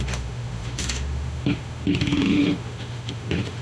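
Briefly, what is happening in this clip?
Light clicks and knocks of small metal chainsaw engine parts handled on a table: a crankshaft and new crankshaft bearing seal assemblies being picked up and fitted together.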